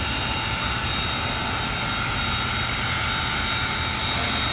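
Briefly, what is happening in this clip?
Steady rushing hiss of rain and a steam locomotive at rest venting steam, with a thin, steady high whine over it.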